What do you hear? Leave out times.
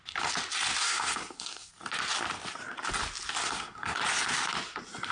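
Brown paper mailing envelope being opened by hand: silver tape peeled back and the paper crinkling and tearing, in about five bouts of rustling with short pauses between them.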